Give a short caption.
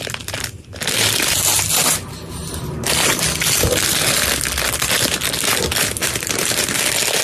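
Clear plastic packaging bags crinkling as they are handled, with a few brief pauses.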